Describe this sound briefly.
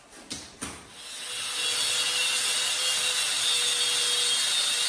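Irregular strokes and knocks on wood.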